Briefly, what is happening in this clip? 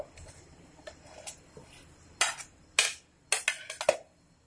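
Plastic plate tapping and knocking against the rim of a steel mixer jar as coriander leaves are pushed in: a string of irregular sharp taps.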